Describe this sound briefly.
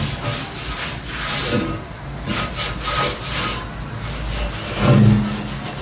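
Sponge pad scrubbing a wet, rusty steel skid plate, in runs of rough rubbing strokes, washing off rust loosened by a vinegar soak.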